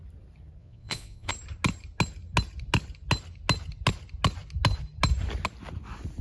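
Peg hammer driving a tent peg into the ground: about a dozen sharp, ringing strikes, roughly three a second, ending about two-thirds of the way through.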